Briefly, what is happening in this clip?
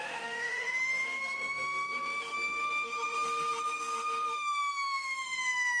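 Fire apparatus siren winding up to a steady wail.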